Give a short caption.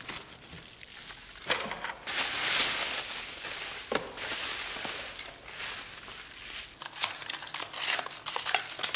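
Plastic packing wrap and a cardboard box crinkling and rustling as a rack of Keihin FCR flat-slide carburetors is unpacked. Irregular small clicks and clinks come from the metal carburetor bodies being handled and set down.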